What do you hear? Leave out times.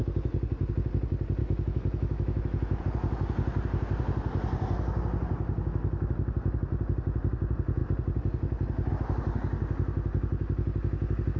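Kawasaki Ninja 250R's parallel-twin engine idling steadily with the bike at a standstill.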